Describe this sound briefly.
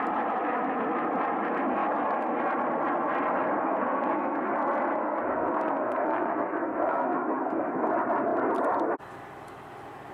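Jet engines of a pair of military fighter jets passing overhead in formation.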